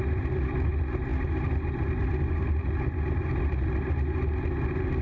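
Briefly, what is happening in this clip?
Riding noise of a mountain bike on the move, picked up by an action camera.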